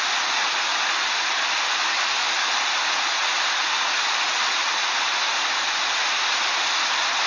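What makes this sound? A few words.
waterfall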